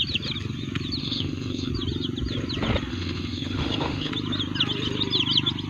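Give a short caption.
Young village chickens (ayam kampung) peeping: a dense, continuous run of short high chirps, over a steady low hum.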